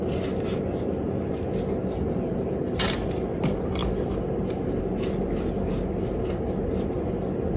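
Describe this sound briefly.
Table knife scraping buttery spread onto slices of bread, soft repeated scrapes with a few sharper clicks, over a steady low hum.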